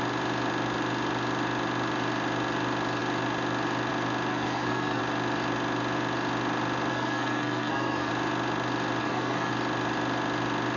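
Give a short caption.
A loud, steady machine hum with a buzzing edge that never changes.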